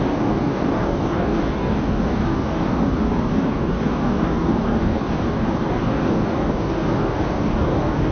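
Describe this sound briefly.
Steady cabin noise of a four-engine Airbus A340-600 in flight: engine and airflow noise heard inside the galley and cabin.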